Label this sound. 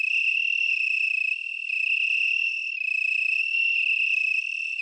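insect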